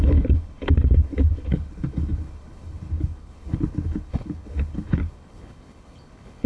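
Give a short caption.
Fluttering wingbeats of birds, a white dove among them, landing on and taking off from the bird table close to the microphone. They come in several loud bursts with a deep rumble.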